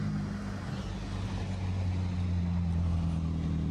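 Engine of a nearby motor vehicle running steadily at idle, a low hum that sags slightly in pitch a couple of seconds in, over a steady rushing hiss.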